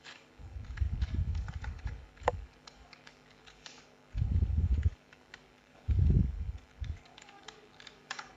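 Computer keyboard typing: scattered, unhurried keystroke clicks as a word is typed out letter by letter. A few dull low rumbles sound in between, the loudest about six seconds in.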